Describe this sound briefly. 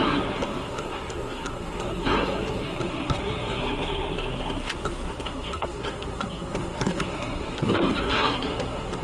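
Car cabin sound from a dashcam: a steady engine and road hum with faint, evenly spaced ticking. A few sharp knocks come through.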